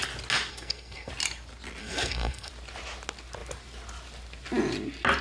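Scattered rustling and scraping of paper and colored pencils being handled on a tabletop: short scratchy strokes and a few sharp clicks.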